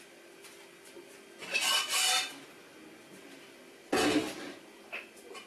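Dishes and kitchenware being handled: two clattering rattles about two seconds in, then a sharp clank a little past four seconds and a smaller click after it. A steady low hum runs underneath.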